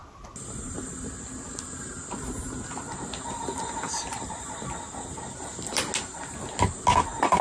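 Plastic meal-kit trays and food containers handled on a table: soft rustling over a faint steady hiss, then two sharp clicks about six seconds in and a quick cluster of clattering knocks a second later.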